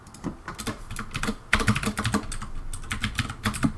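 Typing on a computer keyboard: a few scattered keystrokes, then a fast run of them from a little under halfway through.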